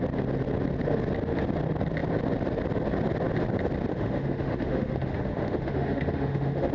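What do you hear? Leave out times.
Motorcycle engine heard from on board the bike, with wind rushing over the microphone.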